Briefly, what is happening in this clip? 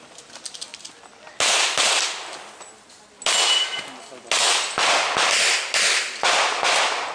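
Pistol shots fired rapidly in pairs and quick strings.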